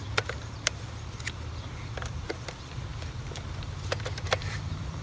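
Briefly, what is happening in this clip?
Sharp clicks and taps of hard plastic as a toy water bead blaster is gripped and its parts pressed and slid, about ten clicks scattered through, over a steady low rumble.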